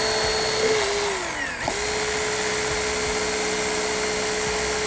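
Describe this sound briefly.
Hurst Jaws of Life hydraulic spreader running, its motor-driven pump giving a steady whine.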